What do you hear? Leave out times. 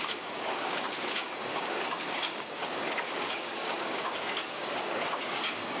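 High-speed ZSBJ-100 paper cup forming machine running in production, a steady, rapid mechanical clatter that does not let up.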